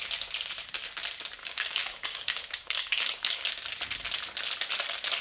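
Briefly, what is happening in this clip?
Aerosol spray paint can being shaken, its mixing ball rattling rapidly.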